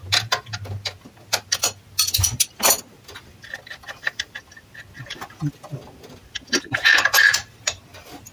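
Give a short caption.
Ratchet wrench clicking in quick strokes while working loose an A/C compressor mounting bolt.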